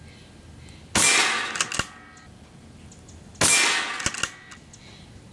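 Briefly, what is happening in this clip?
A Daystate Delta Wolf PCP air rifle firing .25-calibre JSB pellets.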